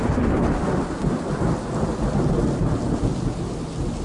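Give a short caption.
Steady rain with rolling thunder.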